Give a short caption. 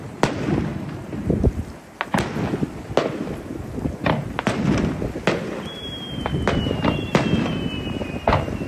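Aerial fireworks shells bursting in quick succession.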